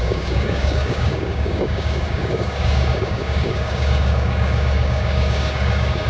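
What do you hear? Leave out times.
ALCO RSD-16 diesel locomotive running.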